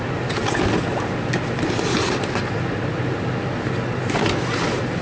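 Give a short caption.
Cardboard box handled and turned over in the hands: a few short knocks and scuffs.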